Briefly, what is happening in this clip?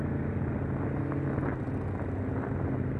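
Motorcycle engine running under way.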